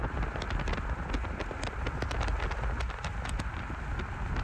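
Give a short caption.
Strong wind buffeting the microphone.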